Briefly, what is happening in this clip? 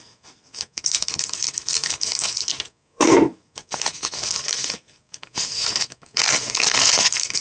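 Foil wrapper of a 2014 Panini Contenders football card pack crinkling and tearing as it is handled and opened, in a run of irregular rustling bursts.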